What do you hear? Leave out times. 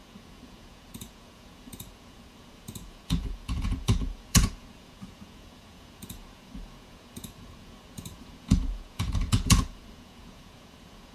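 Computer keyboard keystrokes and mouse clicks: scattered single clicks.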